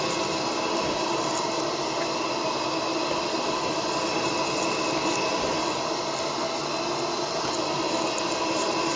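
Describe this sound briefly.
Coleman gas camp stove and a pressurised gas lantern burning together: a steady hiss with a few held tones running through it.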